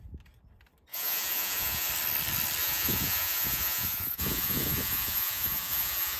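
Handheld cordless power tool driving a socket on a truck's front wheel hub. It runs steadily from about a second in, with a brief break in the middle, and stops just before the end. Before it starts there are a few quiet knocks of handling.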